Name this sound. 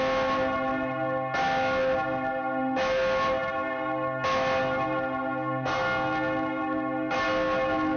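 church bell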